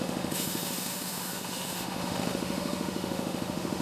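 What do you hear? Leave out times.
Engine-driven circular sawmill bench running steadily, the blade ripping small mahogany logs and boards at intervals, which adds a high hiss over the engine drone.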